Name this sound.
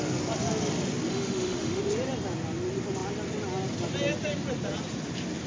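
traffic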